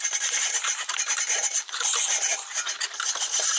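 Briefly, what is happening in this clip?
A coil brush scrubbing across the fins of an air handler's evaporator coil in quick, repeated rasping strokes.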